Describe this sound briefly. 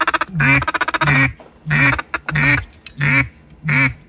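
Duck quacking in long, rapid strings of calls, several runs broken by short pauses.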